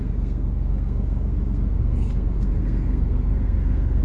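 Hino 500 truck's diesel engine idling steadily, heard from inside the cab.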